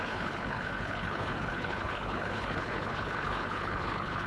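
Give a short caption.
Kubota MX5400 tractor's four-cylinder diesel engine running steadily under light load while it carries a stack of wooden pallets on loader pallet forks.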